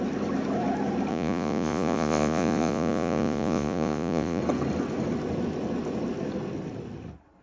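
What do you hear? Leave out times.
Narwal Freo robot mop washing its mop pads in its base station: a steady mechanical hum from the motors.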